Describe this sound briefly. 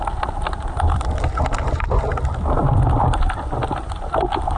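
Sea water around a camera held underwater: a steady, muffled rush and low rumble with scattered clicks.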